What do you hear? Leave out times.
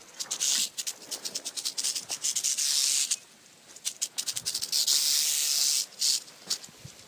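Northern Pacific rattlesnake rattling its tail.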